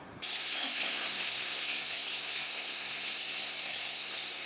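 Flour-breaded chicken wings deep-frying in a pot of hot oil: a steady sizzle that jumps suddenly louder about half a second in.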